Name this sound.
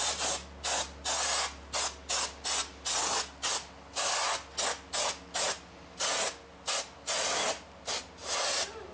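aerosol spray can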